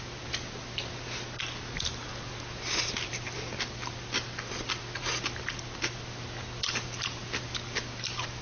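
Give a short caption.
Eating sounds: scattered light clicks of thin metal chopsticks against plates and a pan, with some chewing, over a steady low hum.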